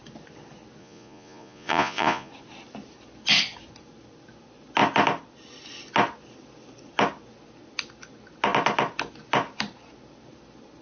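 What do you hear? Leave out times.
Irregular sharp clicks and light taps of a pistol slide and its bolt-on compensator being handled while the compensator's small screws are worked.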